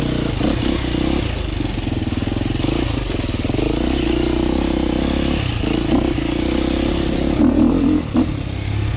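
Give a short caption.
KTM 350 dirt bike's four-stroke single-cylinder engine running steadily under the rider while riding a rutted trail.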